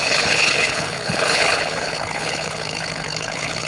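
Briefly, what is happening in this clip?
Avet conventional big-game reel running with a steady mechanical whirring rattle as a hooked fish is fought.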